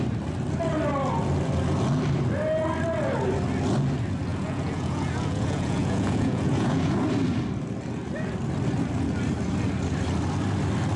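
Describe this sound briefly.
Two drag race cars' engines running loud at the starting line.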